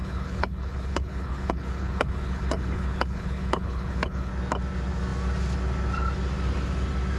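Hammer striking a walling stone about twice a second, knocking its edges off to dress it; the blows stop about five seconds in. A steady low engine drone runs underneath.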